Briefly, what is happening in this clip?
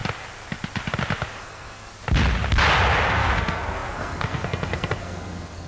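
Battle sounds.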